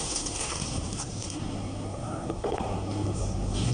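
Thin plastic wrap crinkling and a small cardboard box being handled as the wrapping is picked off, with a few sharp clicks, a couple about two-thirds of the way through and a louder cluster near the end.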